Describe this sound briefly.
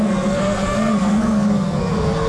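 A 5-inch FPV racing quadcopter's four Lumenier 2207 2700kv brushless motors and three-blade props whining in flight.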